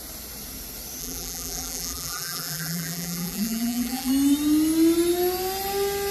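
Heliner CNC router spindle, fitted with an 8 mm tool, spinning up to maximum RPM. A whine starts about one and a half seconds in, rises steadily in pitch and loudness, and levels off into a steady high whine near the end.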